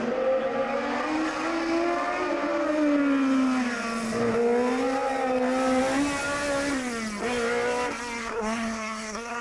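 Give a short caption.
Single-seater racing car engines revving hard up through the gears and easing off for the bends, as several cars climb the hill one after another.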